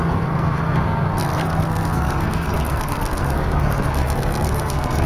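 A fishing reel being cranked to retrieve a topwater cicada lure, giving a fast run of fine ticks from about a second in, over a steady low hum.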